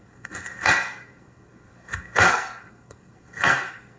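Chef's knife chopping a pepper on a wooden cutting board: three separate cuts, each a sharp knock on the board with a short scraping tail, spaced well over a second apart.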